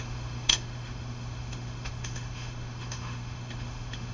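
Scattered light clicks and ticks at an uneven pace, with one sharper click under a second in, over a steady low hum.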